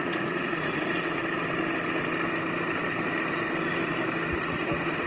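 Electric monoblock water pump running steadily with a constant hum, pumping water out of a pond.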